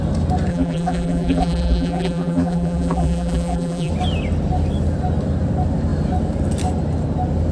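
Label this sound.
outdoor ambience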